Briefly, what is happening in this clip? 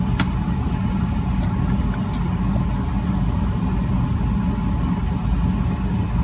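A steady low mechanical rumble with a thin steady whine above it and a few faint ticks.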